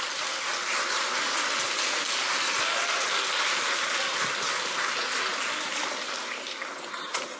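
Audience applauding, steady clapping that slowly fades over the last few seconds.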